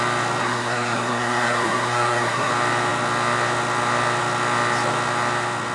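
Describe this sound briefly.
R22 heat pump outdoor unit running: a steady compressor and condenser-fan hum, while stop-leak and refrigerant are charged in through the low side.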